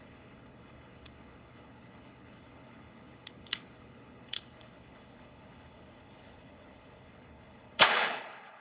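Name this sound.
pistol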